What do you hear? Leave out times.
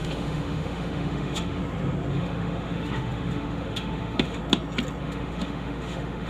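Someone chewing and sucking santol fruit pulp.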